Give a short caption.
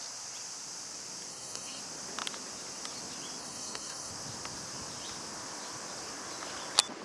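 Steady high-pitched chorus of insects droning without a break.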